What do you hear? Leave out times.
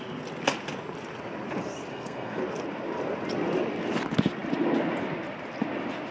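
Footsteps and rustling from a hand-held camera carried while walking, over steady background noise.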